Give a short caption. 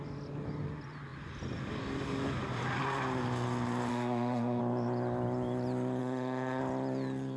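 Peugeot 106 XSi's four-cylinder petrol engine driven hard, revving up and dropping back again and again as it goes up through the gears and lifts for corners.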